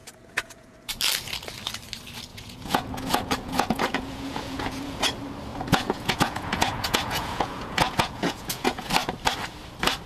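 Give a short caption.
Kitchen knife cutting through a crisp green squash and tapping on a plastic cutting board.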